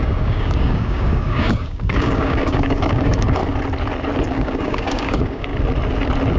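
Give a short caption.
Wind rushing over the microphone of a mountain bike on the move, with a steady low hum underneath.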